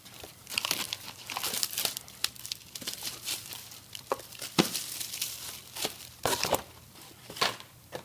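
Cardboard boxes being handled by hand: a product box pulled out of a shipping carton, with irregular rustling and crinkling and scattered scrapes and knocks, the sharpest knock a little past halfway.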